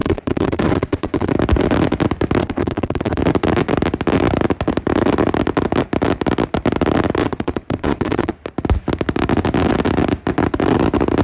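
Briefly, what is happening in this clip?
Daytime aerial fireworks bursting in a dense, continuous barrage: a rapid string of bangs and crackling.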